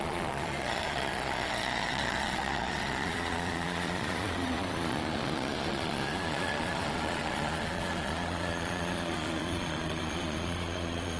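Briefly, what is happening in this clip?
A line of heavy tow trucks and semi tractors driving slowly past one after another, their diesel engines running steadily with a low drone that swells as each truck goes by.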